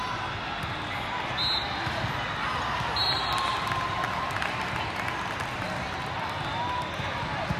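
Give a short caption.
Din of a large hall full of volleyball courts: a steady babble of many overlapping voices, with volleyballs being hit and bouncing on the floor. A few short high squeaks cut through now and then.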